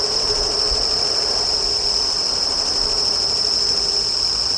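A steady chorus of crickets trilling, high-pitched and unbroken, with a faint low hum underneath.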